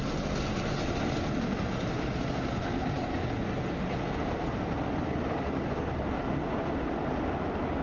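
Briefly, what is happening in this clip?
Seibu 2000-series electric train with field-chopper control pulling away from the platform.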